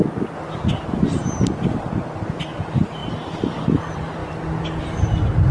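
Footsteps and handling bumps from a handheld camera being carried outdoors, with a few short, faint bird chirps. About four seconds in, a faint steady hum starts: a distant Sea-Doo personal watercraft engine on the lake.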